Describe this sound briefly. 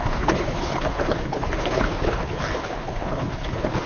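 Choppy wind-driven waves slapping and splashing against a kayak, with wind buffeting the microphone as a steady low rumble.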